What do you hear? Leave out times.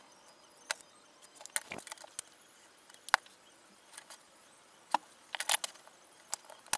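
Workshop assembly sounds: scattered clicks and knocks of wooden birdhouse pieces and tools handled on a bench, with a cordless drill driving screws. A mitre saw cut.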